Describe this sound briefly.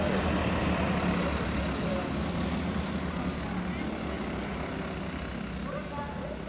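A pack of small race cars lapping a dirt oval, their engines running steadily.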